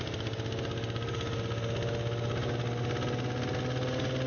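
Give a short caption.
Portable rice thresher driven by a small engine, running steadily with a constant low hum and a pitched whine that slowly sags and recovers over the threshing noise of the drum.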